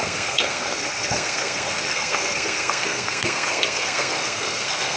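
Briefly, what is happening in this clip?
Heavy rain falling steadily, with water pouring off a leaking, overflowing roof gutter and scattered drips and splashes.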